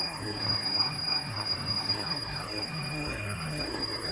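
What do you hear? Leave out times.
Induction melting furnace running: a steady high-pitched whine over a low hum.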